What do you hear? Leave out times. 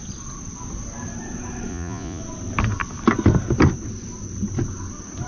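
A rooster crowing, with several sharp knocks and clatter of fishing gear against the hull of a small boat.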